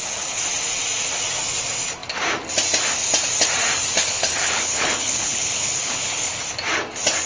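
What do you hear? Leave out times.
Neoden 8 pick-and-place machine running, placing parts on a PCB panel: a steady high hiss with many faint quick clicks from the moving placement head.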